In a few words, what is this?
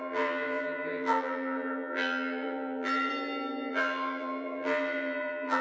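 church bell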